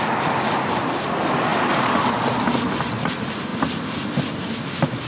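Fine steel wool wet with mineral spirits rubbing back and forth over a stripped teak-veneer tabletop, a steady rubbing noise that cleans off the last paint-stripper residue. A few light clicks come in the second half.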